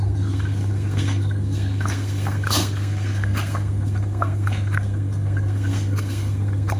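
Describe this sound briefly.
Baby monkey sucking milk from a bottle.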